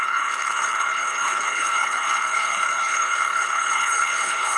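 Milling machine end mill cutting into a block of aluminium: a steady, high-pitched machining whine made of several tones at once.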